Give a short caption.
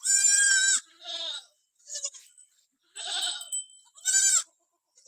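Barbari goats bleating.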